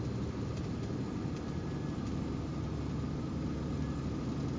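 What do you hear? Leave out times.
Vehicle engine droning steadily with road noise while climbing a winding mountain grade under load.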